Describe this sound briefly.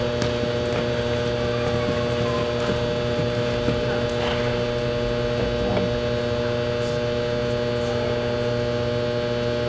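Steady electrical mains hum with a stack of overtones throughout.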